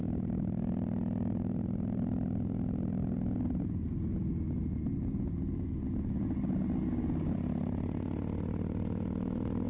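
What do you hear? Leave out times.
2011 Harley-Davidson Dyna Fat Bob's V-twin engine running loud through a KessTech ESM3 aftermarket exhaust while riding, the engine note climbing steadily as it pulls.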